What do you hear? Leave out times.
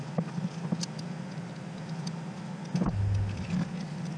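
Light clicks and scrapes of a snap-off utility knife cutting the outer jacket of LMR400 coax cable.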